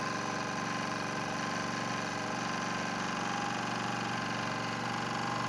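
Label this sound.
generator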